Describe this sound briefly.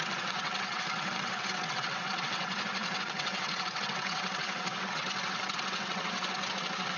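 Cordless drill spinning a drum drain auger in reverse, running steadily as it winds the cable back out of the drain pipe.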